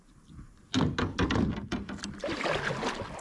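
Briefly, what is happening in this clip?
A kayak paddle stroking through the water.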